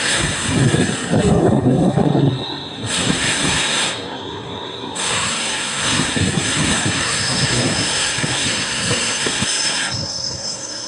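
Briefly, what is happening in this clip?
Two trains crossing.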